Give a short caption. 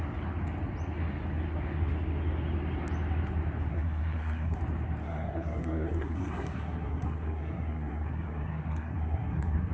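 Outdoor ambience: a steady low rumble with a few faint bird calls.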